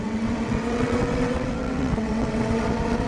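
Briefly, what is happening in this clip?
Lotus 2-Eleven's four-cylinder engine at racing speed, heard from inside the open cockpit over wind noise. It revs up through the gears, falling back at each upshift.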